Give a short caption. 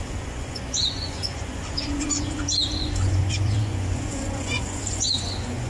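Zebra finches calling.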